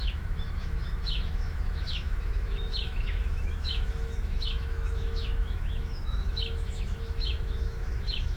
Berlin, Tempelhofer Feld - former shooting range, ambience
07:00 Berlin, Tempelhofer Feld
2 June 2020, 07:00